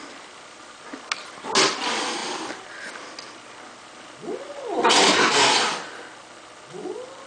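Tortoiseshell cat giving threat calls at a dog: a sharp spit about one and a half seconds in, then a yowl that rises and falls and runs into a loud hiss lasting about a second, and near the end another drawn-out yowl sliding down in pitch.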